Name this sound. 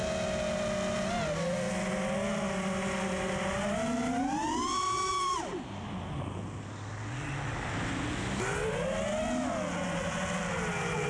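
drone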